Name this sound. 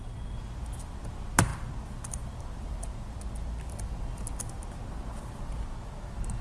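click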